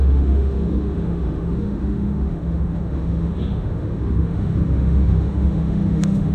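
Steady low rumble with a continuous low hum, and a single sharp click about five and a half seconds in.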